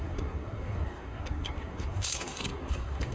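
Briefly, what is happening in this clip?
Small hard clicks and clatter of a diecast toy excavator being handled among other toy cars in a cardboard box.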